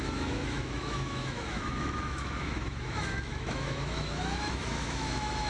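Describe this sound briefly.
Off-road vehicle engine running under load while driving through mud, its pitch rising and falling as the throttle changes.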